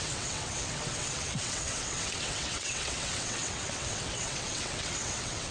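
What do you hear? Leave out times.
An insect trilling steadily at a high pitch in a quiet outdoor ambience, with a few sharp clicks scattered through.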